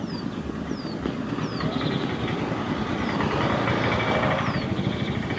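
Birds calling with short falling chirps and brief trills, over a steady low rumble of outdoor and road noise; a vehicle passes on the road, loudest about three and a half seconds in.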